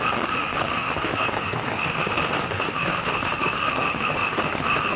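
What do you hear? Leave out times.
Rain falling steadily, an even crackling patter, with two steady high tones running through it.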